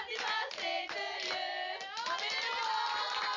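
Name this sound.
singing group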